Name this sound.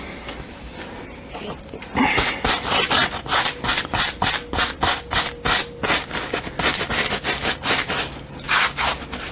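rubbing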